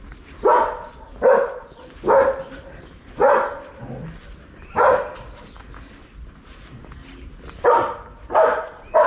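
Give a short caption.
A dog barking repeatedly.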